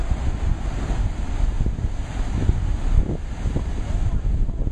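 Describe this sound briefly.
Ocean waves surging into a rock-walled pool, sea water pouring over the lava-rock ledges and churning as whitewater in a steady, unbroken rush, with wind buffeting the microphone.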